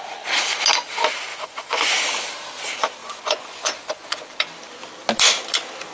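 Socket wrench clicking on the pulley bolts as they are tightened in turn to 25 Nm: irregular sharp metallic clicks, a few louder ones about half a second in and again about five seconds in, with a short rasp of ratcheting around one and a half seconds in.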